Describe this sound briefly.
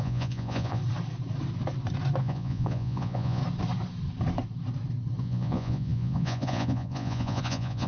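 A cardboard box being closed and wrapped in gift paper: scattered rustling, crinkling and taps of paper and cardboard.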